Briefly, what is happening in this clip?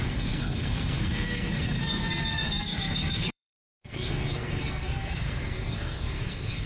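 Many songbirds chirping, trilling and singing over one another, as at a bird-singing contest, over a steady low rumble.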